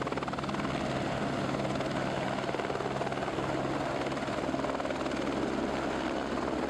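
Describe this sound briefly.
AS350 Esquilo helicopter's turbine engine and rotors running at flight power as it lifts off and flies overhead: a loud, steady high whine over the beat of the rotors.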